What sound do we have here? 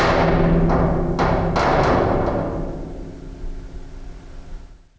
Sound effects > Objects / House appliances
Bomb shelter door bumping into wall 1
In the basement of our apartment building, there is a bomb shelter with heavy metal doors, kind of like submarine doors. This is the sound of it bumping into the wall.
closing, door, doors, heavy, metal, opening, shelter